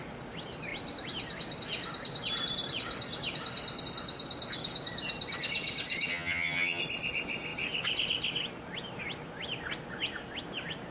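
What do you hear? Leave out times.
Several songbirds singing.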